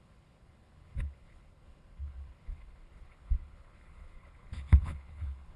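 Irregular muffled low thumps and a few sharp clunks picked up by a helmet camera on a dirt bike, with the loudest knock about five seconds in and quiet between them.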